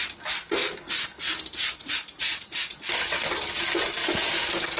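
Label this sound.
spray bottle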